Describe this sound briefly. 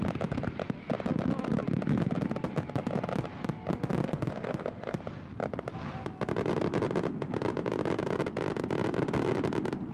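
Fireworks.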